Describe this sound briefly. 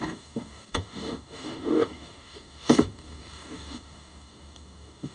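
Hands handling a shrink-wrapped cardboard iPad box on a desk: a scatter of soft taps, rustles and light knocks.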